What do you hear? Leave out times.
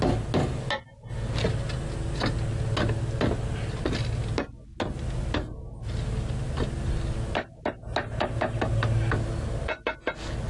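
Hammer tapping a lead flashing skirt into shape over concrete roof tiles.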